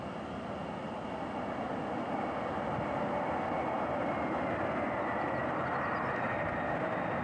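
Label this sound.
jet airliner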